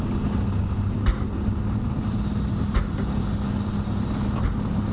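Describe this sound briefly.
Heavy diesel earthmoving machinery running steadily.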